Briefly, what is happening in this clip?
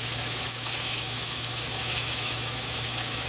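Pollock fillets frying in butter and grapeseed oil in a skillet: a steady sizzle, with a spatula now and then scraping the pan as the fillets are turned and moved. A low steady hum runs underneath.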